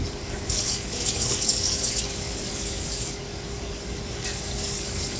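Kitchen tap running water into a container for about two and a half seconds, then turned off.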